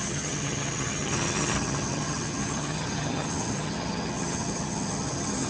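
Steady hiss with a faint low hum beneath it, as from a small electric fan running on the workbench.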